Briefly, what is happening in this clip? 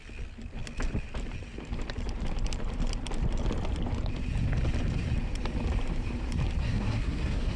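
Wind rushing over the camera microphone and a mountain bike's knobby tyres rumbling over dirt and loose rock on a fast downhill descent.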